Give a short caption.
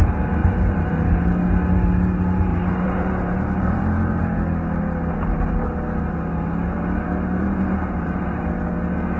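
Polaris ATV engine running steadily as the quad is ridden over rough dirt, with a heavy low rumble.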